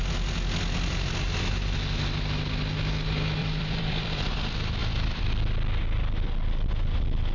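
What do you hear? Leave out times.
Vans RV-7's piston engine and propeller running steadily at low power, heard from inside the cockpit.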